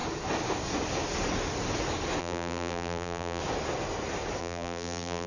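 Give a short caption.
Inside a New York City subway car on the 1 line, running through the tunnel: a steady, loud rumble of wheels on rails and traction motors, with scattered clicks of the wheels over rail joints.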